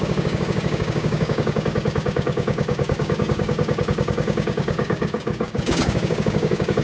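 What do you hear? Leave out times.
Honda HRT216 lawn mower's single-cylinder engine running steadily with a fast, even pulse, just after a cold start.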